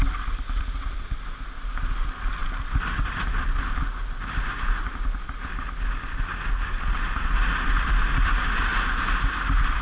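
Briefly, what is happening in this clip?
Sled runners hissing and scraping over the packed snow of a toboggan run at speed, with many small knocks and thumps from bumps in the track; the hiss swells and eases as the sled runs on.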